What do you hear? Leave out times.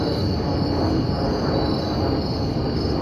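Crickets chirping in a steady high pulsing chorus, over the low rumble of a distant aircraft passing overhead.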